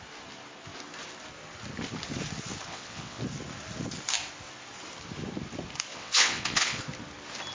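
Newspaper and a plastic bag rustling and crinkling as a small figurine is wrapped by hand, with a couple of sharper crackles about three and a half and five and a half seconds in.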